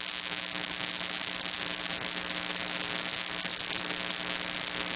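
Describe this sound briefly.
Steady electrical hum with a strong hiss on top, unchanging throughout: audio line noise with no other sound.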